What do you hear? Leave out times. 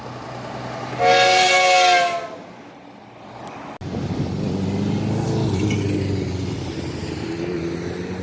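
Heavy trucks passing, with two loud truck horn blasts.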